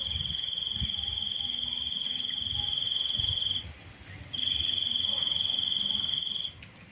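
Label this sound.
insect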